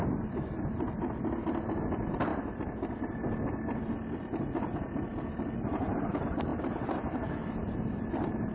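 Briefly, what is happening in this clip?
Toboggan sled running fast down a metal trough track, a continuous rumbling rattle with frequent sharp knocks.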